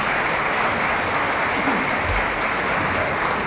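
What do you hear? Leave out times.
Concert audience applauding steadily.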